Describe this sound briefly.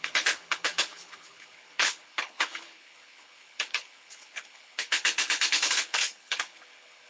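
Small hammer driving small nails through the edge of a PVC pipe into wooden dividers, in four bursts of rapid taps with scattered single strikes between.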